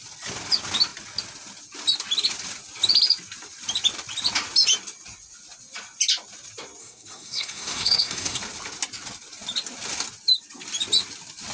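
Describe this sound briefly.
Aviary of canaries and young greenfinch hybrid chicks: wings flutter as the birds flit between perches, with many short, high chirps and call notes scattered throughout.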